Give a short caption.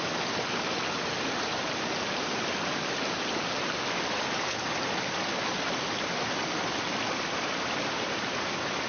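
Shallow mountain stream running over a flat rock bed and splashing down small cascades: a steady, even rush of water.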